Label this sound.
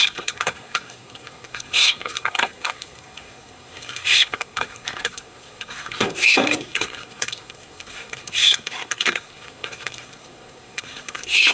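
electric drill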